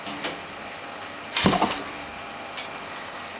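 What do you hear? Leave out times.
Several sharp knocks and thumps against a steady background hum in a turtle tank.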